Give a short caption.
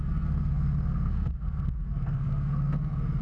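Railroad speeder's engine idling with the car at a standstill: a loud, steady low drone.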